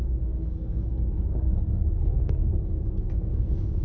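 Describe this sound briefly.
Steady low rumble of road and engine noise inside a moving car's cabin.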